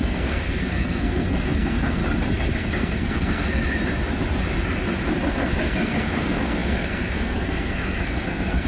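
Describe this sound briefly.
Coal train's open-top hopper cars rolling past: a steady low rumble of steel wheels on rail with clicking over the joints.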